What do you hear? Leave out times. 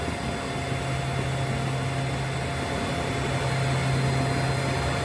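Aircraft cabin noise.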